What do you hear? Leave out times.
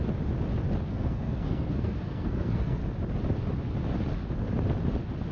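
Steady low wind rumble on the microphone of a camera mounted on a moving vehicle, an even blowing noise with no engine tone or other events standing out.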